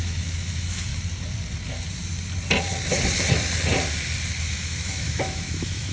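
Oxtail pieces sizzling on a charcoal grill over a steady low hum. A few knocks and clatter come about two and a half to three and a half seconds in as a gloved hand moves the meat on the grate.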